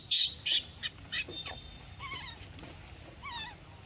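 Newborn baby monkey crying in distress: a run of shrill, harsh screeches about three a second that stop about a second in, then two quieter wavering squeals.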